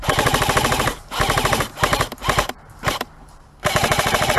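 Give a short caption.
M4-style airsoft rifle firing rapid full-auto bursts.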